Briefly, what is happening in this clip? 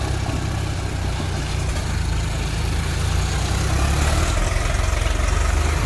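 John Deere 5045D's three-cylinder diesel engine running steadily as the tractor pulls a fully loaded soil trailer.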